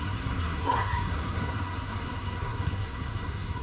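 A single short vehicle horn toot about a second in, over a steady low rumble of distant traffic.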